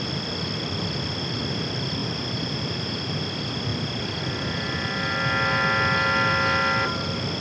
Lakeshore Ave, Toronto, ON, Canada - Mystery alarm?
Mysterious alarm-like sound emanating from a water processing plant. Also crickets and waves.